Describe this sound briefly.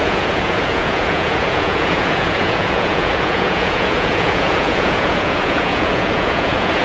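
Fast river water rushing through rapids: a steady, even rush of water noise.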